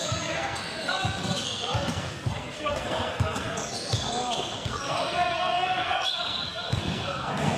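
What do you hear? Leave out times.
A basketball bouncing on a hardwood gym floor amid players' voices and calls, echoing in a large hall.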